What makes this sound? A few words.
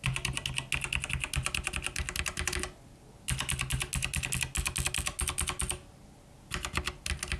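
mechanical keyboard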